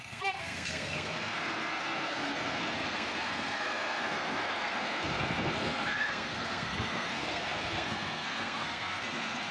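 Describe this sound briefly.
Electric freight locomotive passing close by.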